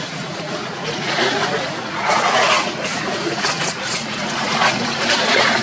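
Dry leaf litter rustling and crackling in irregular swells as macaques move over it.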